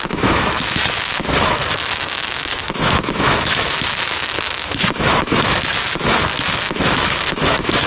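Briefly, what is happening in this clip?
Fireworks display: a running barrage of aerial shells bursting with many sharp bangs in quick, irregular succession. A continuous crackling hiss fills the gaps between the bangs.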